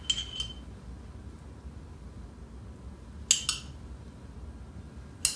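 Light clinks of tableware on a counter. There is a clink with a brief ring and a second tap in the first second, a quick double clink about three and a half seconds in, and a single clink near the end.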